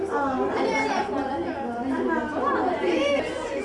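Indistinct chatter of several voices talking at once, with no one voice clearly in front.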